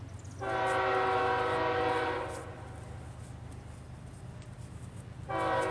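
Diesel locomotive's multi-chime air horn sounding a long blast of about two seconds, with a second blast starting right at the end: the horn signal for a grade crossing as the train approaches. A steady low rumble from the oncoming train runs underneath.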